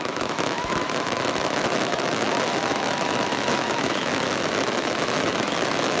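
Aerial fireworks going off in a dense barrage: a continuous, loud crackling and popping of many shells at once. A thin whistle comes and goes through it.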